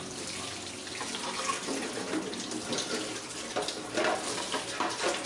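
Tap water running and splashing onto a metal non-stick baking tray in a sink while a sponge scrubs its surface, rinsing off loosened grease, with scattered small knocks and scrapes.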